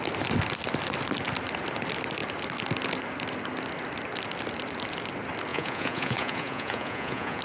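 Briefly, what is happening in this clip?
Snowstorm ambience: a steady hiss of wind and falling snow.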